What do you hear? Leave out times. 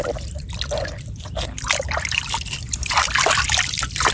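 Irregular splashing, sloshing and dripping of river water as a plucked whole chicken and its innards are dunked, rinsed and lifted out by hand.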